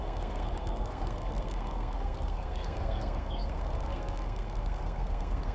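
Baitcasting reel being cranked steadily, its gears giving a fine rapid ticking over a low steady rumble. A small bird chirps several times about two and a half seconds in.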